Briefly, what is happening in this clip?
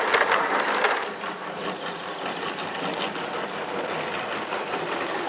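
Model trains running on a garden railway, their wheels rolling along the track.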